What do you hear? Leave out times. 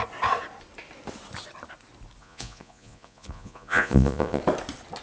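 Dogs playing rough, giving short play growls and barks.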